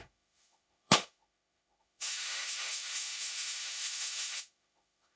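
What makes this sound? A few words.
knife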